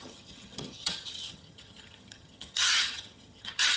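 Handheld tape runner laying adhesive on a cardstock piece: two short rasping strokes about a second apart in the second half, after a few light clicks and rustles of the paper being handled.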